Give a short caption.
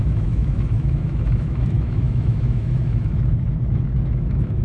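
A car on the move, heard from inside the cabin: a steady low rumble of road and engine noise.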